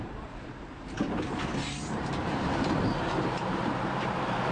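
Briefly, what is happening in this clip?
EGT6 tram running on its rails, heard from the driver's cab: a steady rumble of wheels and motors with a faint hum.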